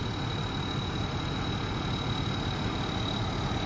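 Large diesel engine idling steadily, with a thin steady high-pitched whine above it.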